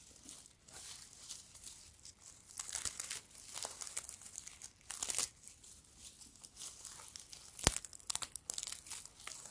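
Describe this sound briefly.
Fingers rubbing and crumpling a bundle of dry grass stalks: crisp, irregular crackling and rustling in bursts.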